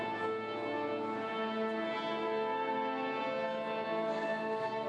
Auditorium Rainier III, Monaco - Orchestra tune up
The Monte-Carlo Philharmonic Orchestra tune up before the start of a show.
Recorded on an Olympus VN8600 internal mics.